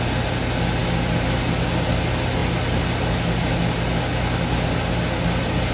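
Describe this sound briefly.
Steady low hum with an even hiss: a running machine in the background, unchanging throughout.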